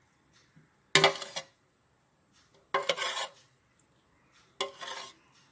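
Steel ladle clattering against a metal tray while spooning batter over a skewered potato: three short clatters, about two seconds apart.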